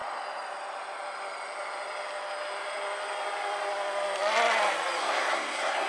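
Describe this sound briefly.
DJI Phantom quadcopter buzzing in flight, its four propellers and motors giving a whine of several tones that drift up and down in pitch as it manoeuvres.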